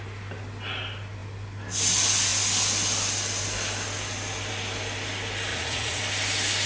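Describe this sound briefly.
Hot caramel hissing and sizzling as cream is poured into a saucepan of bubbling sugar syrup.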